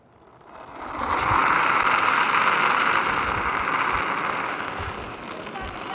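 Curling brooms sweeping the ice in front of a delivered curling stone: a steady brushing noise that starts about half a second in, is loudest near the middle and eases off toward the end.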